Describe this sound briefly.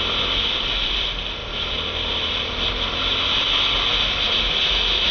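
Motorcycle engine running on a dirt trail, mixed with wind rushing over an onboard microphone.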